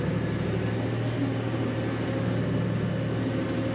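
Tractor engine running steadily at PTO speed (540), driving a twin-rotor hay rake, with a constant even drone.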